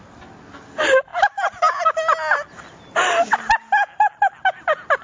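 A young woman choking on a mouthful of cinnamon powder: coughing, with rapid high-pitched gasping cries, about four a second.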